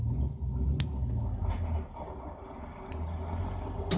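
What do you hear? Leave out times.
Pickup truck engine rumbling as it drives across a muddy yard, heard muffled through a window.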